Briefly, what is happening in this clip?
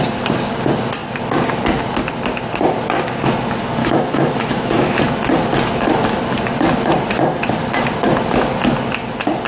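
Metal pastry blender clicking and scraping against a stainless steel mixing bowl while cutting cold butter into flour for biscuit dough.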